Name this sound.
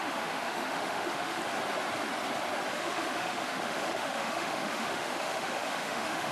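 stream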